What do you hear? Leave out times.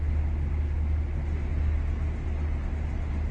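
Steady, deep machinery drone of a container ship's engine room, heard inside the engine control room.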